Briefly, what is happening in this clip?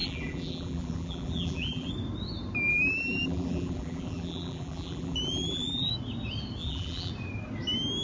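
Oriental magpie-robin calling.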